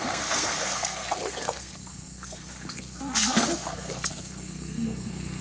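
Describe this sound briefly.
Shallow muddy water splashing and sloshing in irregular bursts as a person wades and works a woven bamboo fish basket and bare hands through it.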